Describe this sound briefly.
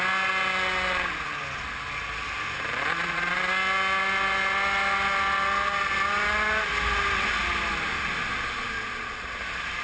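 Onboard sound of a GRC RR super mini moto's small engine at race pace.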